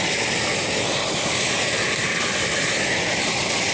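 Steady, unbroken rush of running water from a stream, loud and even throughout.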